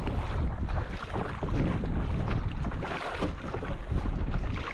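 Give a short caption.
Kayak paddle strokes splashing repeatedly in choppy sea water, with wind buffeting the microphone.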